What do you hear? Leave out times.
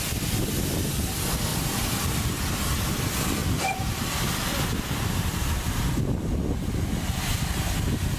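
Steam locomotive blowing steam from its open cylinder drain cocks.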